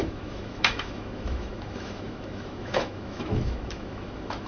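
Cardboard phone box being handled: a few sharp taps and a soft knock as the box's tray insert is lifted out and set down on a wooden table, with the clearest taps about a second in and near three seconds.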